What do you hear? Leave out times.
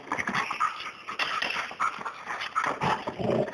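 Yellow Labrador retriever whining and yipping in irregular bursts.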